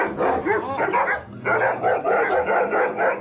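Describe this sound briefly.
Kennelled dogs barking rapidly and continuously in long runs with brief pauses: territorial, aggressive barking at a newly arrived Rottweiler being led past their pens.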